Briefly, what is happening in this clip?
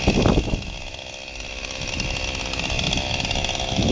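Two-stroke chainsaw cutting dead cedar trunks.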